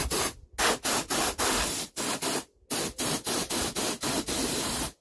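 Air blown in a rapid run of short hissing bursts, with a few brief pauses, through the float-bowl overflow of a Zenith carburettor to clear petrol out of it.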